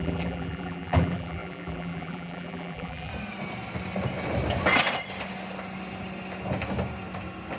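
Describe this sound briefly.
Dennis split-body recycling bin lorry's diesel engine running steadily, with the rear bin lift working through its cycles and several loud clatters as plastic wheelie bins bang against the lift and hopper while they are tipped.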